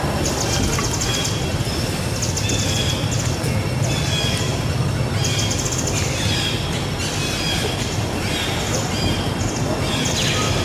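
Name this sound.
bird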